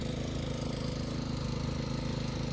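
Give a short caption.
Small petrol engine of a portable hydraulic power unit for rescue tools running steadily at a constant speed.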